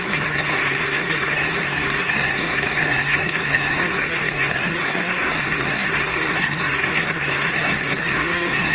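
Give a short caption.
Quadcopter's electric motors and propellers buzzing steadily, heard close up from the camera on board.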